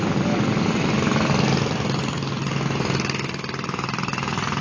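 A small engine running steadily at a low, even hum, with the noise of street traffic around it.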